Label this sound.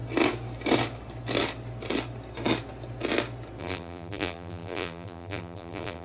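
cornstarch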